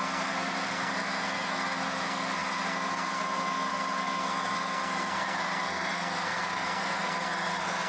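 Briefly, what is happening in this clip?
1985 Chevrolet Caprice doing a stationary burnout.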